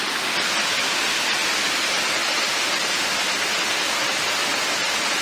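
Steady rushing hiss of water flowing in a shallow creek, even and unbroken.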